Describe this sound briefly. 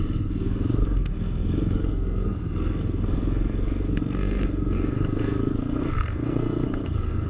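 Sport quad (ATV) engine running at varying throttle, with some clatter.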